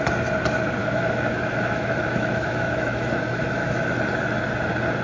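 Steady machine hum with a few fixed tones from a running kitchen appliance, with a couple of faint knocks of a wooden spoon against the pot about half a second in.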